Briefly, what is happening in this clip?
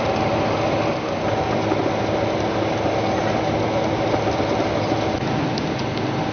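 Steady drone of engine and road noise inside a highway bus cabin travelling at speed, with a faint low hum held throughout.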